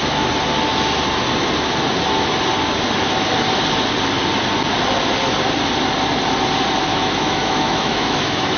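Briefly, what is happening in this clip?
Dry dog food production line machinery running steadily. It makes a continuous mechanical noise with a steady whine-like tone running through it.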